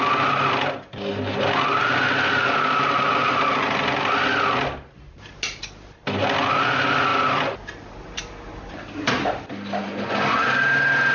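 Electric sewing machine stitching in four bursts of a few seconds each, the motor's pitch rising as each burst starts, with a few clicks in the pauses between.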